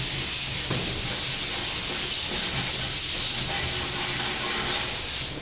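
Chalkboard being wiped clean: a faint, steady rubbing with a light knock about a second in.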